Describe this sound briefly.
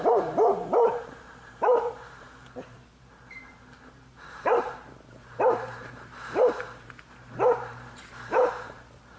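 A dog barking loudly at a wolf. A quick run of four barks and one more follows it.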